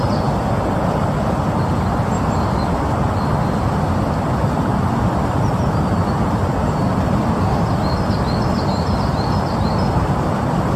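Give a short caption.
Steady rushing of a fast, swollen river.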